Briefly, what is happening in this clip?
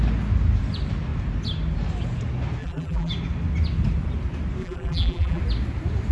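Small birds chirping.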